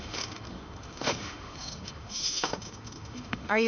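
A bunch of keys jangling about halfway through, among scattered light clicks and knocks. Near the end there is a brief murmured voice sound.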